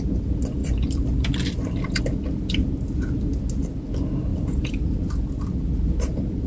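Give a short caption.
A person chewing and crunching fried chicken close to the microphone, with many small crackly crunches over a steady low rumble.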